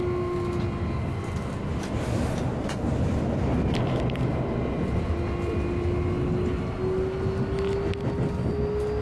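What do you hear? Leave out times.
Running sound inside a Keikyu New 1000 series (1800 and 1890 subseries) electric train: steady rumble of wheels on rail with a few sharp clicks, and the whine of its Toyo inverter-driven traction motors.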